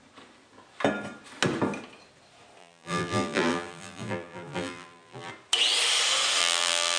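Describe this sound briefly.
A few knocks.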